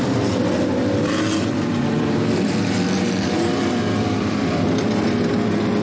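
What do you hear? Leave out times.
A pack of four-cylinder Super 4 dirt-track race cars running around the oval together, their engines blending into a steady drone with some rising and falling revs as they pass.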